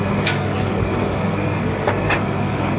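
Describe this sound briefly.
Small kitchen knife cutting into a pumpkin's rind, heard as a few scattered short clicks and scrapes over a steady low hum.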